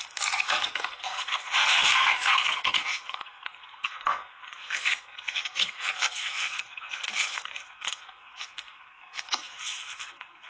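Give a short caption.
Paper and cardboard packaging of an Apple MagSafe charger being handled: irregular rustling, scraping and small clicks as the box is opened, the folded paper tray is spread out and the cable is pulled from its paper holders, with a few brief lulls.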